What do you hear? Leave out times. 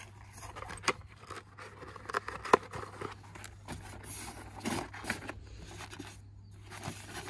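Cardboard carton and polystyrene foam packing being handled during an unboxing: scraping, rubbing and small knocks as packing pieces are moved and lifted out.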